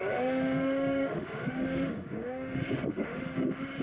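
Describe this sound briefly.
Snowmobile engine revving hard on a hill climb.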